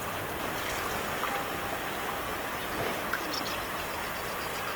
Patmos, Liginou, Griechenland - Vor dem Haus
Ich stehe im Windschatten, vor dem Haus.